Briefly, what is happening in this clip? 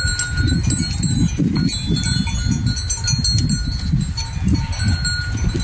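A herd of goats browsing.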